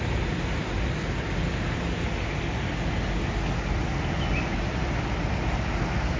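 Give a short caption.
Steady outdoor background noise: an even, low-weighted hiss and rumble with no distinct events.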